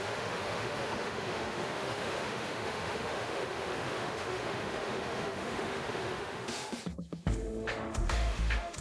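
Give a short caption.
Roar of a big Colorado River rapid: a steady, loud rush of crashing whitewater.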